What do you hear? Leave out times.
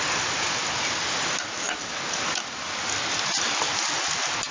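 Socket wrench working a trailer axle spindle nut: a few sharp metallic clicks, unevenly spaced.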